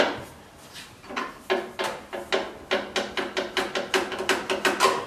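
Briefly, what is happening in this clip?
A metal motorcycle exhaust pipe knocking and clinking against its joint as it is wiggled and pulled off by hand.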